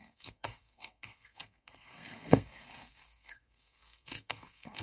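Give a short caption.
A bare hand squeezing and kneading a soft mix of mashed potato and shredded chicken in a plastic bowl: irregular wet squishes and short rubbing noises.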